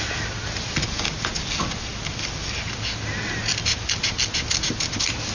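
Small curved scissors faintly snipping through vinyl, trimming close around the stitching of an embroidered appliqué; the quick snips come thickest in a run in the second half.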